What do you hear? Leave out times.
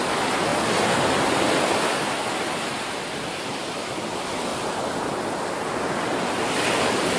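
Ocean surf.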